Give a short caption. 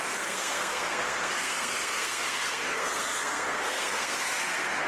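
Steady rushing noise of an indoor ice rink.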